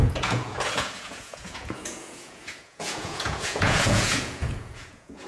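Interior door being handled and opened: a knock from the handle and latch at the start, then a louder clatter about four seconds in.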